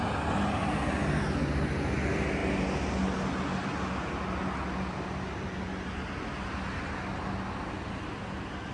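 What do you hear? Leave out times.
City road traffic.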